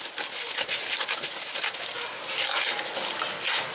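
Brioche dough being kneaded by a gloved hand in a stainless steel bowl: irregular wet squelching and small clicks as the soft dough is pressed and pulled, with two louder squishes about two and a half and three and a half seconds in.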